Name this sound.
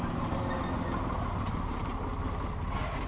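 tractor engine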